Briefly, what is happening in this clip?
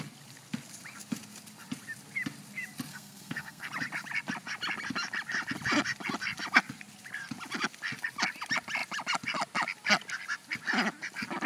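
A flock of young ducks calling.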